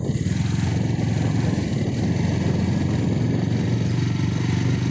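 Motorcycle engine running steadily while under way, with wind and road noise over it.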